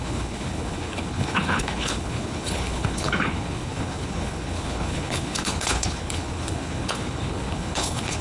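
Hands handling merchandise and its packaging: an irregular scatter of small clicks, taps and brief crinkles, with the sharpest cluster about five and a half seconds in.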